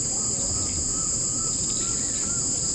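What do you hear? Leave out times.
Night insect chorus in a wetland.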